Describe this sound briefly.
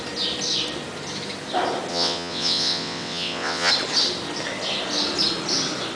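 Birds chirping, with many short high notes in quick, irregular runs.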